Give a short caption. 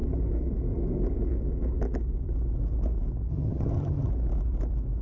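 Wind buffeting a bike-mounted camera's microphone, with road rumble from a road bike rolling along pavement: a loud, steady low rumble with a few faint ticks and knocks scattered through it.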